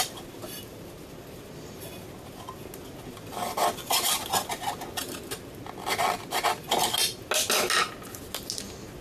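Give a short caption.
A metal frying pan and a steel ruler being handled.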